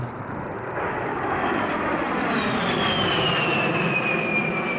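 A-10 Thunderbolt II's twin TF34 turbofan engines passing overhead: a steady jet rush that builds to its loudest about three to four seconds in, with a high engine whine sliding down in pitch as the aircraft goes by.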